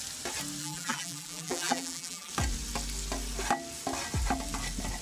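Tomato pieces dropping into hot oil and fried onions, sizzling steadily, while a spatula scrapes and knocks against the steel plate to push them off.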